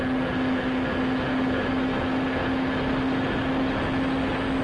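Radio-controlled Dynam Skybus (DC-3) model aircraft in flight, heard from its onboard camera: the twin electric motors and propellers drone on one steady low tone over a constant rush of air.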